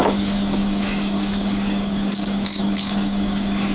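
A single knock as the fishing reel's spool is set down on a wooden bench, then three short, high, rasping clicks about two and a half seconds in from the reel's drag-knob parts being handled and taken apart.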